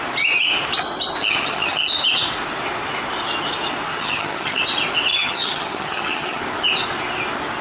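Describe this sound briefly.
Birds chirping and calling in short scattered notes, a few sliding down in pitch, over a steady high-pitched insect drone.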